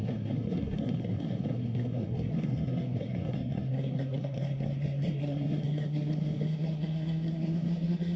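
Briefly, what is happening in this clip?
Prostock pulling tractor's turbo diesel engine at full power during a pull.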